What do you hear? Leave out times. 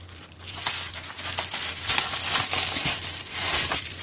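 Paper packaging crinkling and tearing as a small mail package taped up with electrical tape is handled and opened by hand.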